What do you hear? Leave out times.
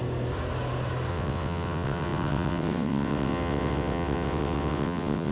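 Supercharged Sea-Doo-based race jet ski engine running.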